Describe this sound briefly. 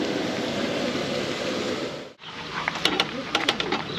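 Cauliflower florets deep-frying in hot oil in an iron kadhai, sizzling with scattered sharp crackles and pops.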